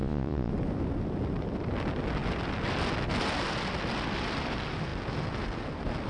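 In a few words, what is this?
wind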